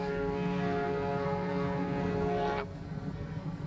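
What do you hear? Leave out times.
Ship's horn giving two long, steady blasts.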